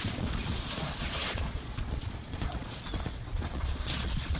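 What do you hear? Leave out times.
A horse's hooves beating on the dirt footing of a round pen as it moves around, uneven thuds and knocks.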